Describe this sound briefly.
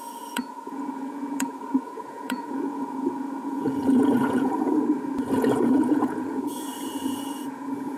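Underwater sound picked up by a scuba diver's camera: a steady hum with a few sharp clicks and short hisses through the regulator.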